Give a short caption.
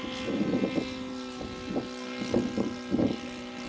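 Fuel-burning engine and propeller of a radio-controlled Pilatus PC-21 scale model droning at a steady pitch as it flies overhead, with a few short, indistinct noises over it.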